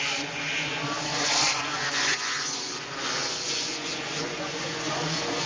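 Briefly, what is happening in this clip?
The engines of a field of 270 micro sprint race cars running at racing speed around a dirt oval: a continuous engine drone whose pitch wavers as the cars go round, over a steady hiss.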